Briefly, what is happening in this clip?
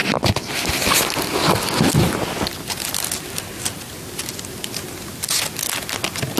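Magnetic tape being pulled out of a VHS cassette, crinkling and rustling as it piles up, with irregular sharp bursts now and then.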